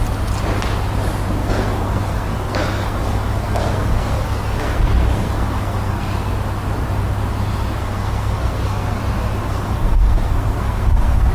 Salisbury, UK - 040 In the cloister
9 February